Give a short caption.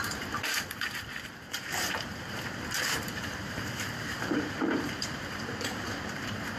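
A cardboard box and polystyrene foam packing being handled while a new peripheral water pump is unpacked: scattered rustles, scrapes, squeaks and knocks.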